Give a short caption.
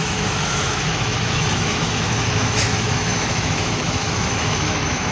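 Steady low rumble with an even hiss, without distinct events, typical of outdoor crowd and ambient background noise.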